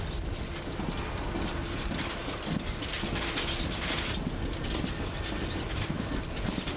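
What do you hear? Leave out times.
Alaska Railroad passenger train running along the track, with a steady rumble and continual clacking of the wheels over the rails.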